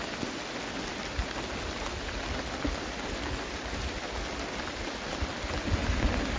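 Steady hiss and patter of light rain falling on water and vegetation. In the second half, irregular low rumbling gusts come in, the loudest near the end.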